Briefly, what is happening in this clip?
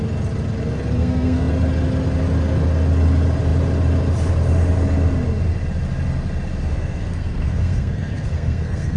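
Vehicle engine and road rumble heard from inside the cab while driving over rough ground.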